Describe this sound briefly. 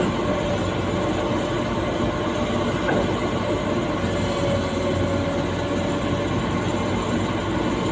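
Excavator engine running steadily, heard from inside the operator's cab, with a steady whine over the drone. A few sharp knocks and rattles come through.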